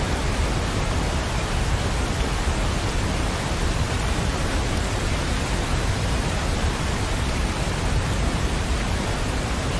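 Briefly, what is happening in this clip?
Steady rain: an even, unbroken hiss.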